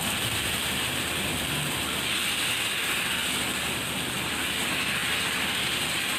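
Besan (gram flour) chilla batter sizzling on a hot, oiled iron tawa as a ladle spreads it; a steady hiss.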